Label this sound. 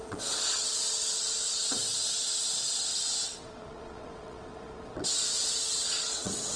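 parts catcher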